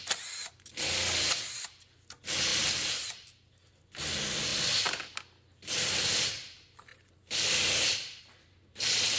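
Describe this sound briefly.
A power tool running in short bursts, backing out 10 mm bolts one after another.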